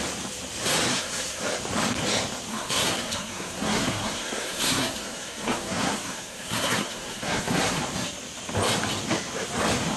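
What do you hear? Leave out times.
Breathing and body movement of a person doing sit-ups.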